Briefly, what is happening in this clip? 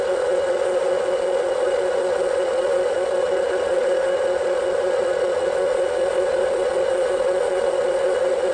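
Steady mechanical hum and hiss of machinery in a Class 66 diesel locomotive's engine room, with one strong held tone that does not change.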